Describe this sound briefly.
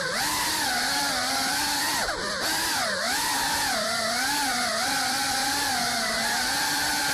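GEPRC CineLog35 cinewhoop's four brushless motors and ducted 3.5-inch propellers whining in flight. The pitch swings up and down constantly as the throttle changes, and the sound dips briefly a few times.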